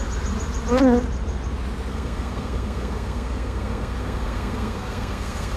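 Asian honeybees (Apis cerana) buzzing steadily around an opened hive as frames of queen cells are lifted out, with one brief, louder buzz about half a second in.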